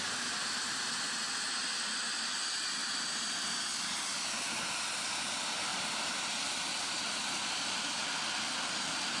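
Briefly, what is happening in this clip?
Embraer 505 Phenom 300 business jet taxiing, its twin Pratt & Whitney Canada PW535 turbofans running at low thrust with a steady high-pitched whine over a rushing hiss.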